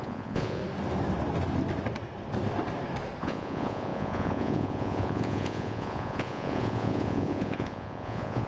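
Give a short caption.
Skateboard wheels rolling around a wooden bowl in a continuous rumble, broken by sharp clacks of the board hitting the surface.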